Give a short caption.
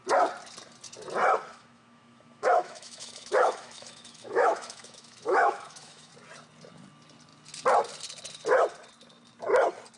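Brindle pit bull barking over and over.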